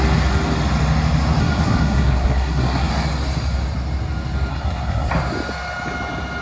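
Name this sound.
excavator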